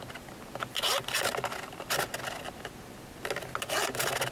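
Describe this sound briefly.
Cardboard being cut and handled.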